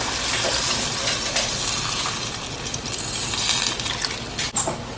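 Chicken broth pouring in a steady stream into a hot stainless steel pan of sautéed chicken and vegetables, sizzling as it hits the pan, the sizzle fading as the pan fills. A sharp click just before the end.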